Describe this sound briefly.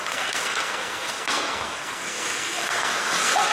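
Ice hockey play in a rink: several sharp cracks of sticks and puck striking.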